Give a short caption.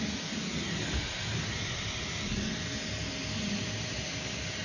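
Canister vacuum cleaner running, its suction hissing steadily with a thin steady whine beneath.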